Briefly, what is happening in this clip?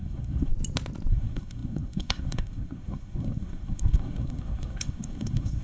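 Wood fire burning in a fireplace, crackling with irregular sharp pops over a low steady rumble.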